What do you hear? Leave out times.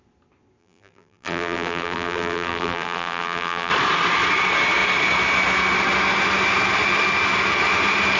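A few faint clicks.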